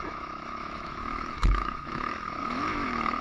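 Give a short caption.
Enduro motorcycle engine being ridden off-road, its note rising and falling with the throttle and growing louder as it climbs, with clatter and scraping from the trail.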